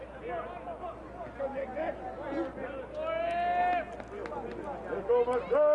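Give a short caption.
Soccer players shouting to each other on the field during a stoppage, with faint chatter in the background.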